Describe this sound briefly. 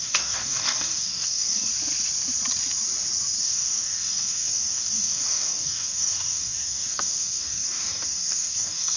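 Steady high-pitched drone of an insect chorus, with a few sharp clicks.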